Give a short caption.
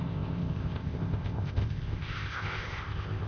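Motocross bike engines at race pace.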